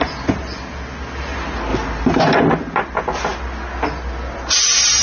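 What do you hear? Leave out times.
Light metal taps and clicks on copper pipework.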